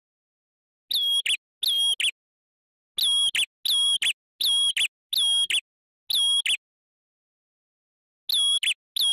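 Male ashy tailorbird singing: eleven loud, clear, high piping notes, each about half a second long on a steady pitch. They come in three runs of two, five and four, with complete silence between the runs.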